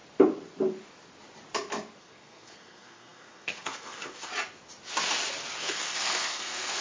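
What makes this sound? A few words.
sack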